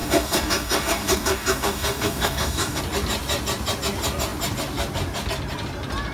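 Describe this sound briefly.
Miniature steam locomotive chuffing in a quick, even rhythm as it pulls its passenger cars along.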